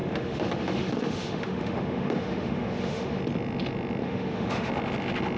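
A steady hum with several short, sharp clicks and knocks, as of fishing gear being handled on an aluminium boat.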